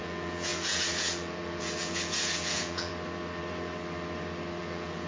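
Aerosol texturizing hairspray being sprayed onto curled hair in two hissing bursts: a short one about half a second in, then a longer, pulsing one around two to three seconds in.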